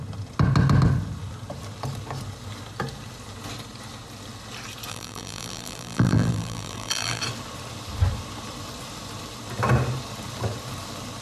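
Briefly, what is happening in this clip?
Wooden spatula stirring chicken pieces in a thick curry sauce in a pan, with many small scrapes and clicks against the pan over the sizzle of the cooking food.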